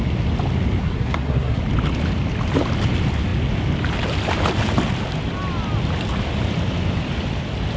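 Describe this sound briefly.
Wind buffeting the microphone over small waves lapping on a stony shore, a steady rumble, with a few brief sharp noises.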